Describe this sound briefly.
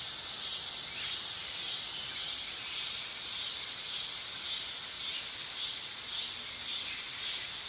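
Dog-day cicada (Neotibicen canicularis) singing.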